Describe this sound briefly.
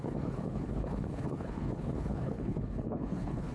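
Truck engine pulling steadily up a hill under load, mixed with wind rushing over an outside-mounted microphone. The engine is running on a dirty, clogged air filter that starves it of air and costs it power.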